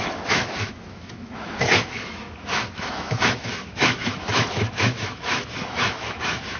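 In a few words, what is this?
stick in concrete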